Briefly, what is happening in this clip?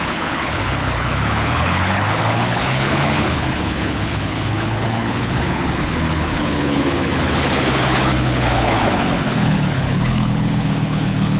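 Audi R8 Spyder's V10 engine revving as the car drives slowly past, its pitch rising and falling several times and growing louder as it comes close.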